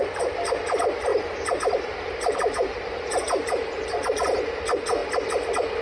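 Steel wheels of a locomotive-hauled passenger train squealing and screeching against the rails as it rounds a curve: a steady squeal overlaid with many short irregular squeaks.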